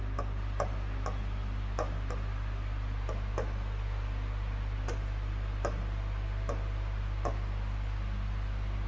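Stylus tapping and clicking on the glass of an interactive touchscreen board as words are written, light irregular ticks roughly every half second to a second, over a steady low electrical hum.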